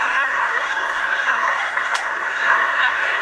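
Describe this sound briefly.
Steady, indistinct chatter of a crowd in a gymnasium during a high school wrestling match, heard as the match video plays back through a TV speaker.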